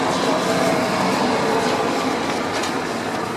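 Steady background noise with indistinct voices mixed in, and a short pitched sound near the end.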